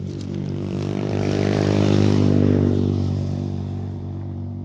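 A motor vehicle passing by: a steady engine note that grows louder to a peak about two to three seconds in, then fades away.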